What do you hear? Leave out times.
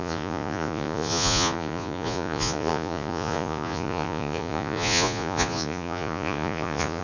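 Close-up eating sounds: a man sucking and chewing meat off pork bones from gamjatang.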